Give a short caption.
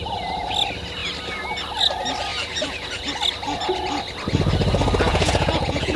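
Outdoor bird chorus.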